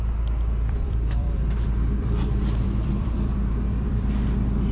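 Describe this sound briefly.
Rollback tow truck's engine running steadily.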